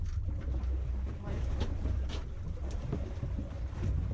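Fishing boat at sea: a steady low rumble of the boat's engine running, mixed with wind on the microphone, with a few short sharp clicks around the middle.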